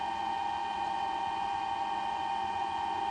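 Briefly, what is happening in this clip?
Metal lathe running steadily under power feed, its gearing giving a high, even whine, while a WNMG carbide insert takes a heavy turning cut along a metal shaft without chatter.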